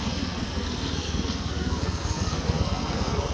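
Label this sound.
ambient rumble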